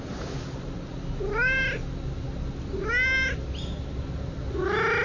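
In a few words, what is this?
cat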